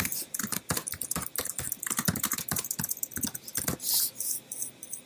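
Typing on a computer keyboard: a quick, uneven run of key clicks for about four seconds, then a few scattered fainter clicks that trail off.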